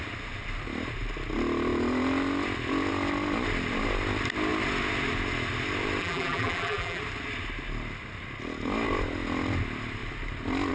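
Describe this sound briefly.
Dirt bike engine revving up and down over and over as the rider works the throttle along the trail, heard from the rider's helmet.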